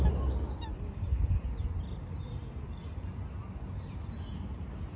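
Small birds chirping faintly over a steady low outdoor rumble, which eases over the first second or two.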